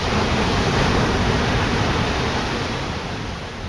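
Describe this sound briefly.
Ocean surf breaking on a rocky shore.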